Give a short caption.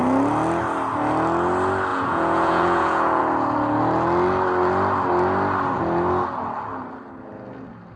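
Turbocharged BMW E30's M20 straight-six engine being driven hard, its revs rising and dipping again and again.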